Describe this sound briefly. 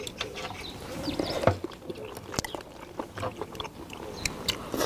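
Eating sounds of people chewing seafood such as sea snails, octopus and clams, with many irregular small clicks of shells and chopsticks.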